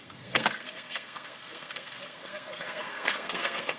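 Skateboard wheels rolling on pavement, growing louder as the rider approaches, with a sharp clack about half a second in.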